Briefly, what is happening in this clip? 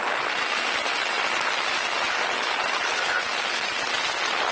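Steady, even rushing hiss of wind on the microphone of a camera carried on a flying model plane.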